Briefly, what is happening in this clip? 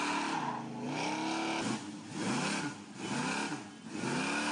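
Box Chevy engine held at high revs in a burnout, its rear tyres spinning with a steady screech.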